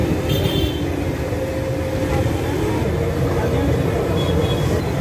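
Steady din of a busy street-food stall: crowd voices over a constant low rumble of traffic.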